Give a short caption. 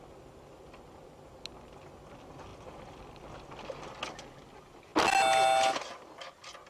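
Steady tyre and engine rumble from a car driving a dirt track.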